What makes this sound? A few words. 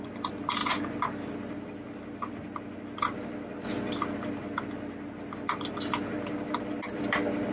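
screwdriver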